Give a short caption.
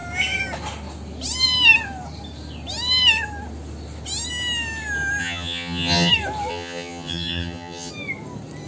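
Kitten meowing over and over.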